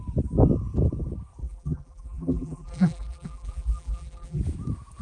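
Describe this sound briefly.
A short laugh.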